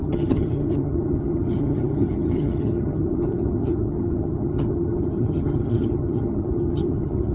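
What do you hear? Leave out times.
Steady low hum of room noise.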